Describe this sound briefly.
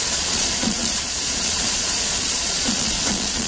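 Steady, even hiss of background noise, about as loud as the speech around it.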